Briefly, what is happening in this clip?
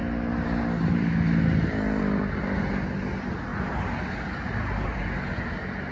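Piper PA-28-181 Archer III's four-cylinder Lycoming O-360 engine and propeller droning as the light plane flies low on approach to land, swelling and easing as it goes by, with a steady rush of wind on the microphone.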